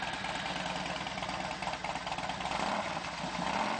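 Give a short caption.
A 2005 Harley-Davidson touring motorcycle's V-twin engine idling steadily.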